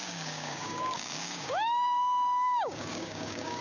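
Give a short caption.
A big mud-bog truck engine revs up and down as the truck churns through the mud pit, over steady crowd chatter.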